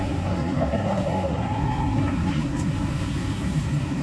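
JCB 3DX backhoe loader's diesel engine running under working load, a steady low rumble with a steady hydraulic whine above it as the machine swings from the loaded trolley to the trench. A few light metallic clicks from the machine's linkage.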